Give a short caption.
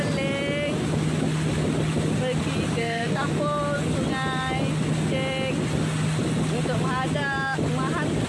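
A river boat's motor running with a steady low hum under a constant rush of wind and water. A woman's voice speaks in short bursts over it.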